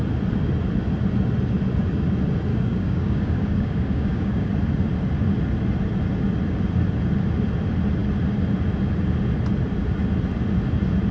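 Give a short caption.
Boeing 787-8 cabin noise: a steady low rush of airflow and engines, unchanging throughout.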